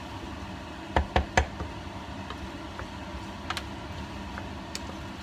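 Wooden spoon knocking against the side of a stainless steel pot while stirring spaghetti: three quick knocks about one and a half seconds in, then a few lighter taps, over a steady background hum.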